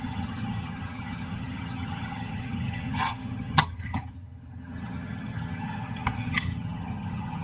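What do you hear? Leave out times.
Steady electrical hum with fan whir from bench repair equipment, broken by a few sharp clicks and two brief dips in the noise.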